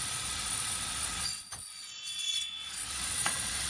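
Circular saw fitted with an aluminium-cutting blade running with a steady hiss, then cutting through an aluminium extrusion about one and a half seconds in. The cut is a high-pitched ringing screech lasting about a second and a half, after which the saw goes back to its steady run.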